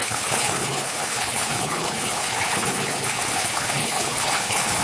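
Drag-race engines of a 1941 Willys coupe and a 1969 Chevelle idling together at the starting line: a steady, loud engine rumble.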